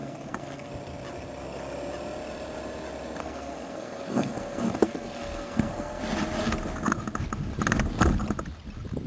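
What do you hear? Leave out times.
Fishing gear being handled aboard a kayak.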